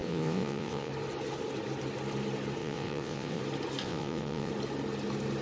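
Shrimp simmering in butter-garlic sauce in a pan, a steady sizzling bubble, with a low steady hum underneath.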